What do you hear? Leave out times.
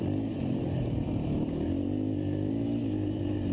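450cc four-stroke race quad's engine heard onboard, loud and constant, its pitch rising and falling as the throttle is worked over a dirt trail.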